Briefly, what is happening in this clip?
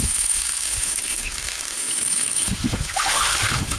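A thin stream of water trickling from a pipe into a water trough, with wind rumbling on the microphone.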